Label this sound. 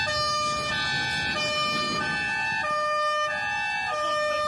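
siren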